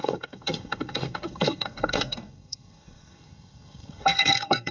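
Cover being taken off a wall-mounted solar electrical enclosure: a run of clicks and knocks, a short lull, then a louder cluster of ringing clinks near the end.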